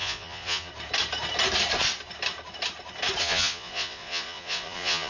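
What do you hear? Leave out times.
New Holland hit-and-miss engine running just after starting.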